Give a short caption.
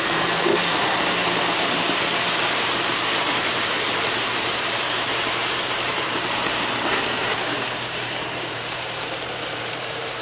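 Kato N scale Santa Fe Super Chief passenger train, pulled by two locomotives, running along the track: a steady, rain-like hiss of small wheels and motors. It builds as the train comes close, holds.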